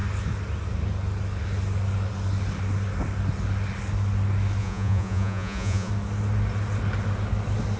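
Diesel engine of heavy earthmoving machinery running steadily with a low, even drone.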